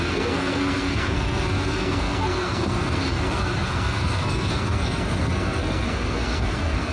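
MP73 rubber-tyred Paris Métro train running, a steady rolling rumble and hiss.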